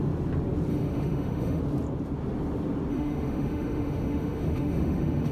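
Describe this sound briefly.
Steady low rumble of an airliner cabin in flight.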